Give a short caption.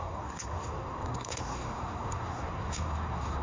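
Secateurs snipping through plant stems.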